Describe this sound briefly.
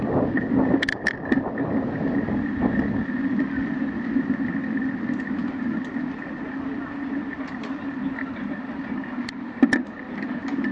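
Bicycle riding along a paved path, heard from a camera mounted on the bike.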